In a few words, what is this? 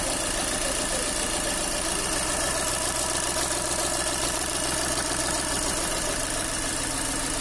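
car engine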